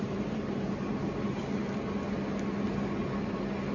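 Automatic glue-lamination napkin tissue production line running: a steady, even machine noise with a constant low hum.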